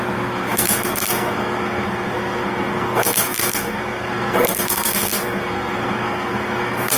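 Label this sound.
welder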